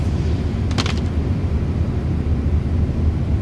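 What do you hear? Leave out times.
Steady low road rumble of a car driving on a wet road, heard from inside the car.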